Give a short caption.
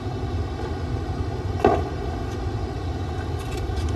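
Low, steady outdoor background rumble.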